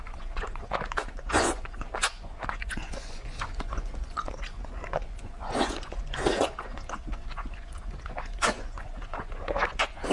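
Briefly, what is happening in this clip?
Close-miked wet chewing and biting of braised pork cockscomb oil (pig mesentery fat), with irregular sticky clicks and several longer slurps as strips of the fatty meat are sucked into the mouth.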